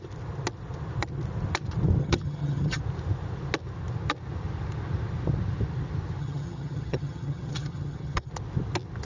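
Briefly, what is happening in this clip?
Medieval-style axe hewing the face of a split red oak board: a steady run of sharp chops, the blade biting in again and again and shaving off wood.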